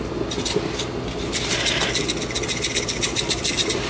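A utensil clicking and scraping against the pot as it works through mashed parsnip and potato, in quick light ticks that get busier about one and a half seconds in.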